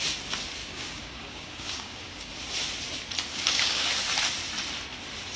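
Jute georgette saree fabric rustling and swishing as it is shaken out and spread by hand, with a longer, louder swish about three seconds in.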